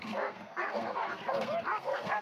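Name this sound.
dog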